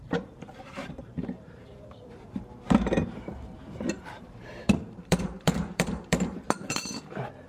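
Metal clinks and knocks of a wrench and longboard truck parts as a wheel is worked off and on the axle: a run of sharp clicks, thickest in the second half. The wheel's bearings are rusty, so the wheel is being knocked loose.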